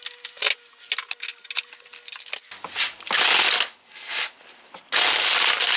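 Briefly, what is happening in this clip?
Impact wrench hammering on a power steering pump's high-pressure outlet fitting through a universal socket and chrome extensions, to break the fitting loose.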